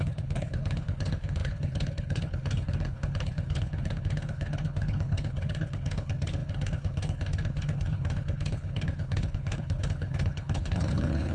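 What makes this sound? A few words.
motorcycle engine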